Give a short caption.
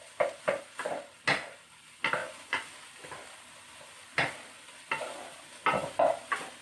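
Wooden spatula scraping and knocking against a nonstick wok as fried rice with diced vegetables is stir-fried and its clumps broken up, in quick irregular strokes over a faint sizzle.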